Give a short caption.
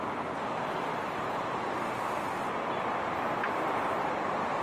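Steady distant roar of airport and road traffic, including a taxiing Boeing 747-400's engines at low thrust.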